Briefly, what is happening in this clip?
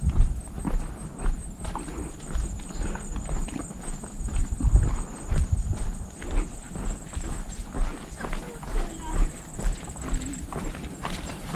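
Footsteps on a paved walkway heard from a body-worn action camera.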